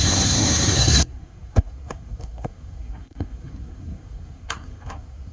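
A steady hiss that cuts off suddenly about a second in. It is followed by a few faint, sharp clicks of the metal Meccano model being handled.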